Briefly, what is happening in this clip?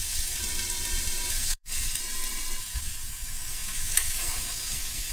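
Diced onion sizzling in hot oil in a cast-iron Dutch oven.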